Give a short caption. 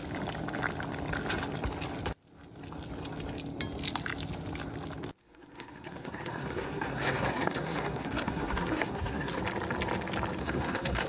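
Pot of red adzuki beans simmering, boiled soft for red bean paste: faint, steady bubbling with small pops.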